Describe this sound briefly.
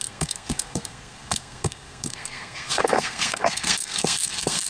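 Chopped ginger being crushed on a shil-nora, a flat stone grinding slab worked with a hand-held stone roller. The stone knocks on the slab in many sharp, irregular strikes, with rubbing and scraping as the paste is ground.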